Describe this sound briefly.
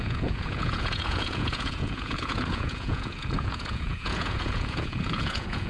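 Mountain bike being ridden over a rough dirt trail: a steady rumble of wind and tyres with frequent clatters of the bike over rocks and bumps.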